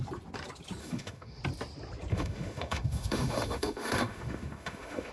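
Wind buffeting the microphone on a small boat, an uneven low rumble, with scattered knocks and clicks from handling on deck; the sharpest knock comes a little over three and a half seconds in.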